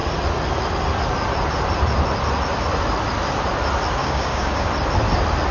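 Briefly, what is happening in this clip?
Insects trilling in a steady train of rapid, high-pitched pulses over a continuous rushing background noise with a low rumble.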